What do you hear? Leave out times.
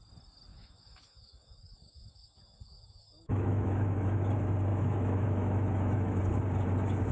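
Crickets chirping over faint outdoor noise.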